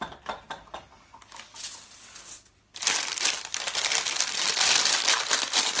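Baking paper crinkling loudly as hands fold and press a parcel shut on a sheet of aluminium foil, starting about three seconds in after a few soft clicks.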